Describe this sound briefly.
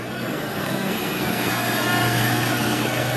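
Loud, steady engine noise of something passing.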